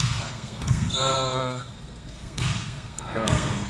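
Basketballs being dribbled on a gym court: a string of irregular dull thuds, with a voice heard briefly in the middle.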